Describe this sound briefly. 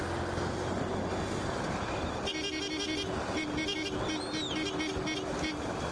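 Many motorcycle engines running, with wind noise on the microphone.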